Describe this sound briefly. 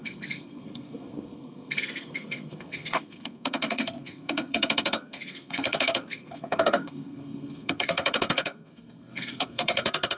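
Wooden mallet tapping an old seal used as a driver, seating a new front knuckle seal flush in a Kubota B7500 front axle knuckle. Light handling clicks come first.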